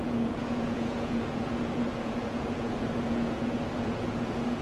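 Jet aircraft engines running steadily: an even rush with a constant low hum that holds throughout.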